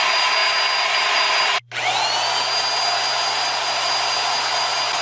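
Electric drill spinning over a small 3D printed single-cylinder gas engine: the drill whine rises as it spins up, cuts off about one and a half seconds in, spins up again and starts to wind down near the end. Under it the engine pops faintly as it fires weakly on butane blown into the intake, without running on its own.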